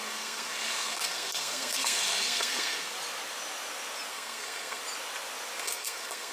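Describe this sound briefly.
Scattered light clicks and taps of clear acrylic panels and small parts being handled on a workbench, over a faint steady hiss.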